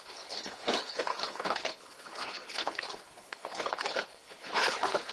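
Broken wood and plastic demolition debris crunching and snapping in irregular bursts, roughly once a second.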